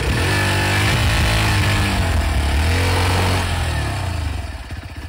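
Motorcycle engine revved hard under load for about four seconds, its pitch rising and falling, as the rider tries to power a bike stuck on rocks over the obstacle; near the end it drops back to a quieter, uneven idle.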